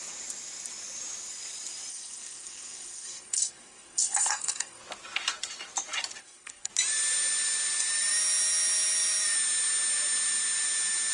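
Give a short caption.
3Doodler 3D pen running with a steady high whine.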